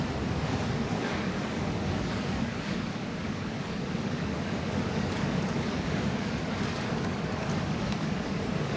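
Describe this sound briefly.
Ocean surf breaking and washing over a boulder rock wall, a steady rush of white water, with wind buffeting the microphone.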